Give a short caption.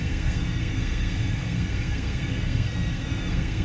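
Cockpit noise of a Cessna Citation V jet taxiing: the steady whine of its turbofan engines over a low rumble.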